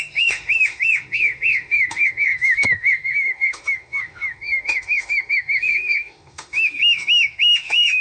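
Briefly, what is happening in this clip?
A songbird calling in long phrases of rapid, repeated high notes, each phrase held at a nearly steady pitch.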